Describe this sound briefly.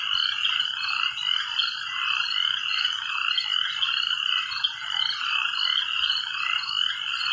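A steady, dense chorus of calling animals, much like a frog chorus, running unchanged throughout.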